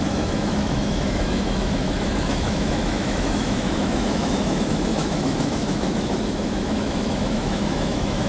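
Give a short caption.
Long freight train of covered hoppers and tank cars rolling past at speed: a steady, unbroken rumble of steel wheels on the rails.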